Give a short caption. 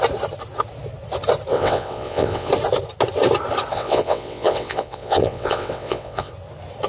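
Rubber V-belt scuffing and rubbing against the fan blades and shroud of a Kioti CK3510 tractor as the cooling fan is turned by hand to work the belt around it.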